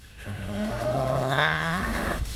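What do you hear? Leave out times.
A short, sharp crunch-like burst.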